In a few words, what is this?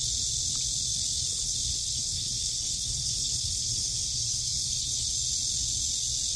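insects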